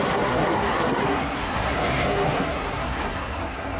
Sound of the waves, At the beach
Zoom H2n MS+XY
金門縣 (Kinmen), 福建省, Mainland - Taiwan Border, 4 November 2014, ~10:00